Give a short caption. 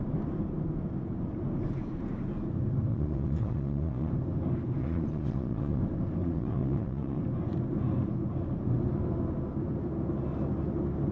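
Mitsubishi Fuso PA-MK25FJ medium bus's four-cylinder turbo diesel running steadily, heard from inside the bus: a constant low engine drone with road noise and scattered light clicks and rattles.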